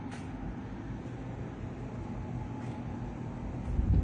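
Steady low machine hum, with a few faint ticks spaced out through it.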